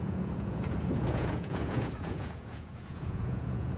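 Mercedes-Benz Axor 1933 truck on the move, heard from inside the cab: a steady low engine hum, broken about a second in by a second or so of rattling and knocking as the rig jolts on the road.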